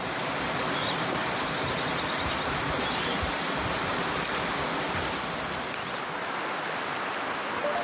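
Steady rushing of a flowing mountain creek running over rocks.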